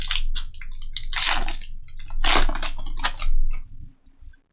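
Foil wrapper of a Topps Merlin Chrome trading-card pack being torn open and crinkled by hand, in a few short rustling bursts. The loudest burst comes about one and a half seconds in, and it goes quiet near the end.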